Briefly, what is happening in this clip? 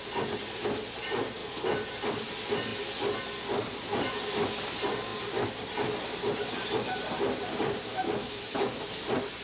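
Steam hissing loudly in the cab of the 4-4-0 steam locomotive Reno.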